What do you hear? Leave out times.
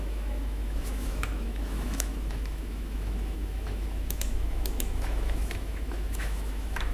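Computer mouse clicks and keyboard key presses, a dozen or so sharp irregular clicks over a steady low hum.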